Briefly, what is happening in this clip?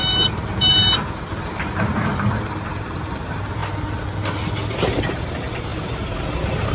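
Dump truck engine running.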